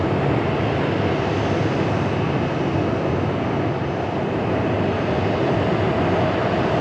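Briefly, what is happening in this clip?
Boeing 737-800 jet airliner running on the apron.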